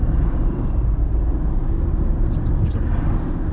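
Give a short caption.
Car driving on a highway: steady low road and engine rumble, with scattered short clicks and ticks.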